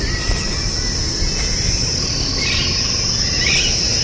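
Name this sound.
insects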